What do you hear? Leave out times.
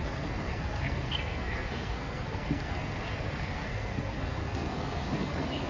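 Swollen, fast-flowing stream rushing steadily, with a constant roar of moving water.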